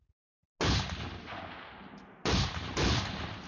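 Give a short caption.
Full-bore rifle shots on a 300 m range.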